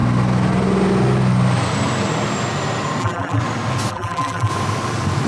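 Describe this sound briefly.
Scania tractor unit with trailer pulling away.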